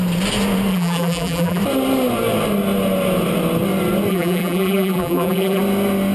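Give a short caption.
Race car engines heard from inside the cockpit at racing speed: a steady, high engine note that dips and climbs again a few times as the driver lifts and shifts.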